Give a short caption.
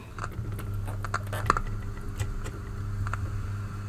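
Grundig Trento valve radiogram putting out only a low steady mains hum through its speakers.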